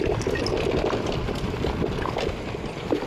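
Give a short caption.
Mountain bike ride down a rocky trail recorded on a rider-mounted action camera: wind buffeting and rumbling on the microphone, rising and falling in waves, with many sharp clicks and clatter from the bike jolting over rock.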